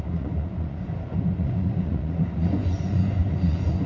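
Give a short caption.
Electric commuter train running, heard from inside behind the driver's cab, with steady rumbling wheel and motor noise.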